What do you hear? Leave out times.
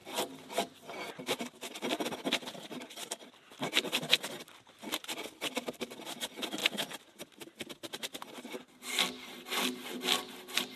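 A hand saw cutting through a log in steady back-and-forth strokes, with a couple of short pauses.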